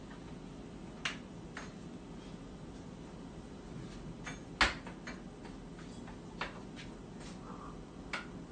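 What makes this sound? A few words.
cat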